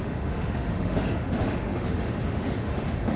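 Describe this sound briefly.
Autorack freight cars rolling past with a steady rumble and the clickety-clack of wheels over the rail.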